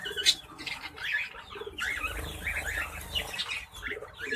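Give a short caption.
Zebra finches calling.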